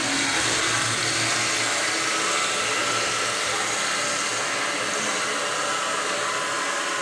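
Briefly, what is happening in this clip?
Toilet flush with an echo effect applied, the rushing water smeared into one steady rush. It starts suddenly and holds at an even level.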